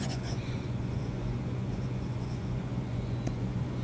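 Stylus tip faintly rubbing and tapping on a tablet's glass screen while erasing, with a few light taps, over a steady low hum.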